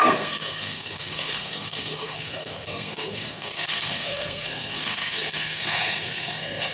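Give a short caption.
Chopped cabbage, capsicum and tomato sizzling in hot butter and oil in a non-stick kadai.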